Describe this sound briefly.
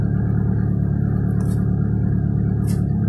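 Ford Focus 1.8i four-cylinder petrol engine idling steadily at about 1000 rpm. It is first heard muffled from inside the cabin.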